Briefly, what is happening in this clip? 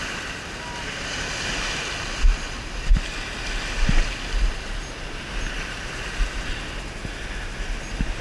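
Small lake waves lapping on a sandy shore.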